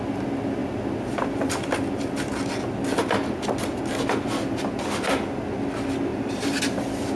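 Paper shopping bag crackling as a cat shifts inside it: a scatter of short crinkles and ticks starting about a second in, the sharpest about three and five seconds in, with a brief cluster near the end.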